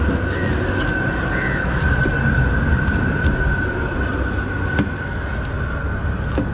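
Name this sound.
knife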